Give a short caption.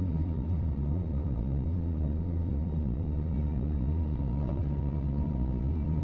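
Airbus A320neo's turbofan engines heard from a cabin seat over the wing, spooling up to takeoff thrust for the takeoff roll.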